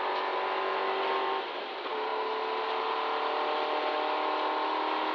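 Rally car engine heard from inside the cabin at full speed on a gravel stage, pitch climbing steadily under acceleration, with a brief dip about one and a half seconds in before it pulls up again. A steady hiss of tyre and gravel noise runs under it.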